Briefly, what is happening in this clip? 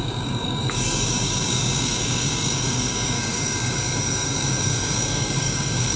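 Steady mechanical hum of a small liquid-circulation pump together with the buzz and whine of a tabletop ultrasonic cleaner.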